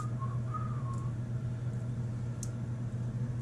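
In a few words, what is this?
whistling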